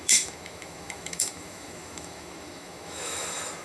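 A cigarette lighter struck to light a cigarette: two sharp clicks in the first half second and a smaller one about one and a half seconds in, then a soft breathy hiss about three seconds in.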